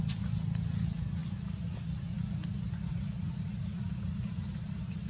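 A steady low rumble, with a few faint clicks over it.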